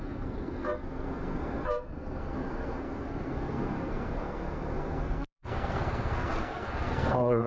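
Sport motorcycle's engine running under way, with wind on the helmet microphone and two short vehicle-horn toots about a half and one and a half seconds in. The sound cuts out for a moment just past halfway, then the engine runs on.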